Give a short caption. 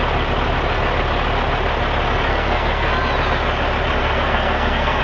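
Engine of a heavy vehicle such as a truck running steadily.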